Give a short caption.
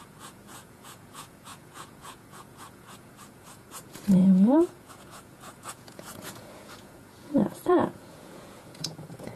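A paintbrush stroking matte medium over a paper cutout on a journal page.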